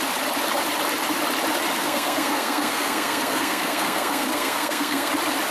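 Small shallow stream flowing over rocks and spilling down a low step: a steady rush of running water.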